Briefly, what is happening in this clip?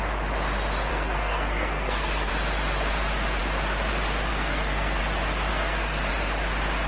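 Steady hiss with a constant low hum, the recording's own background noise.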